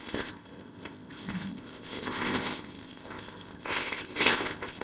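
Costume jewelry jangling and clinking as a long belt hung with charms is handled and drawn out of the jewelry lot, with a louder cluster of clinks about four seconds in.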